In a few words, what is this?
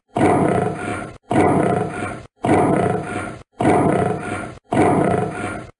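lion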